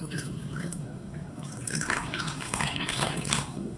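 Cold water poured into a glass over ice cubes, with clicks and splashing that swell into a heavier pour for about two seconds past the middle, then stop.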